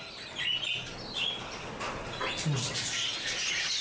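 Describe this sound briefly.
Budgerigars chirping and chattering in a flurry of short high chirps.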